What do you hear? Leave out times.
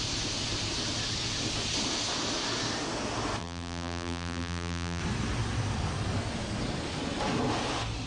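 A car-wash pressure washer wand blasting a jet of water over an engine bay: a steady hiss and splatter that rises and falls as the jet moves across the parts, over a low steady hum.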